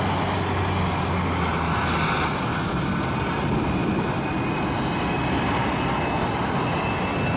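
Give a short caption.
Jet aircraft engines running on an airport apron: a steady loud roar with several high-pitched whines held throughout.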